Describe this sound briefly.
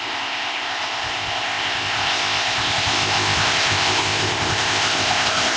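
WDG4 diesel locomotive (EMD GT46MAC, 16-cylinder two-stroke) approaching with a passenger train, its engine throb growing louder.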